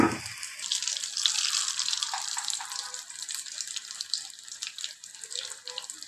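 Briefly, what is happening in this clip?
Hot oil sizzling as battered fritters deep-fry in a cast-iron kadai.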